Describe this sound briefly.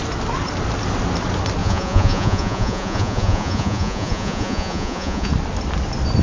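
Homemade cargo-bike camper riding over wet brick paving, its welded frame and load rattling and clattering over the bricks, with tyre noise.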